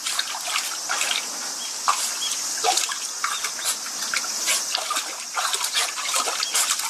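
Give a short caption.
Water splashing and trickling in irregular bursts as hands scoop and pour it over a wet tanuki in a plastic tub. A steady high chirring of insects runs underneath.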